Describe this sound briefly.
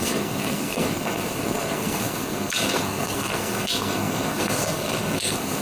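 Close-up eating sounds of rice being eaten by hand from a steel plate: about a dozen scattered sharp clicks and smacks, irregularly spaced, over a faint steady background hum.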